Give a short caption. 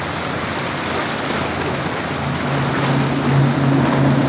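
Wind on the microphone and rushing water.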